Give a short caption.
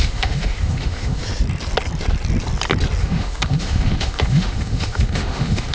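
Handling noise during a fish fight.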